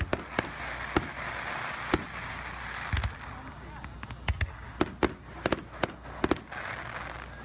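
Phantom Fireworks display: a rapid, irregular run of sharp bangs from aerial shells launching and bursting, about twenty in all, over a steady hiss.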